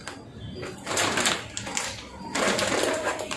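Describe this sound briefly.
Plastic protective sleeve and foam packing inserts of a new laptop rustling and crinkling as they are handled, with irregular crackles and light scrapes.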